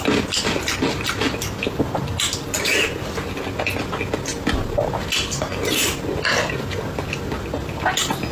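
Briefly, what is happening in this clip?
Close-miked chewing and biting of whole hard-boiled eggs, with irregular short clicks and clinks of a metal spoon against the wooden tray and bowl.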